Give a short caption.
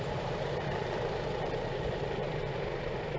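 Class 20 diesel locomotives, English Electric 8SVT engines, working in multiple with a deep, steady engine drone as they approach and pass.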